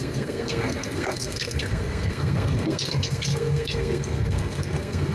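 Steady rain falling and splashing on wet pavement, with scattered single drops landing close by as sharp ticks.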